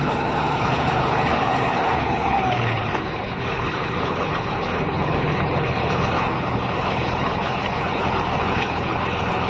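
Heavy goods truck's diesel engine running steadily at low speed, heard from inside the cab.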